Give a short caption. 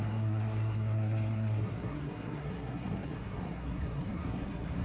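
City street traffic.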